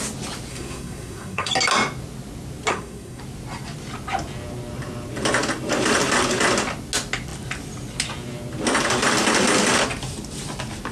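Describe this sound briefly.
Singer 503A Rocketeer sewing machine stitching in several separate runs, starting and stopping.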